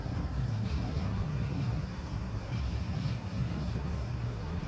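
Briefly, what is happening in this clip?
Monk parakeets calling in short, harsh squawks.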